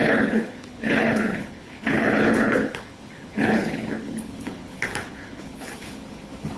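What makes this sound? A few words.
dog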